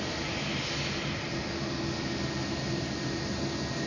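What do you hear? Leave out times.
A Boeing 737-800's twin CFM56-7B turbofan engines running at taxi power: steady jet engine noise.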